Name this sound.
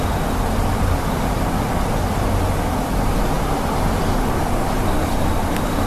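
background noise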